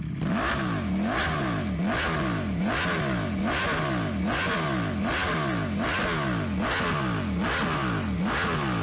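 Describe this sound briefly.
Ducati Panigale V4's V4 engine through an aftermarket twin-outlet underbody exhaust, stationary.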